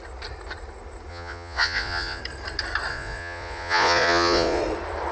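Metal-cased car stereo head unit being handled and slid into the dashboard slot: light clicks, then a sharp knock about four seconds in followed by a second of scraping, and more scraping near the end.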